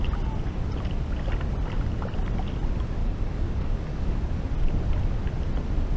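Water splashing and dripping beside a kayak as a largemouth bass is lifted out by hand, with light ticks of drops throughout and the loudest splashing about five seconds in. The sound cuts off abruptly near the end.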